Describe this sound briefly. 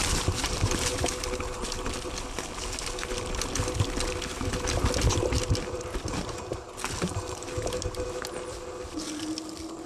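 Mountain bike ridden along a rough dirt trail.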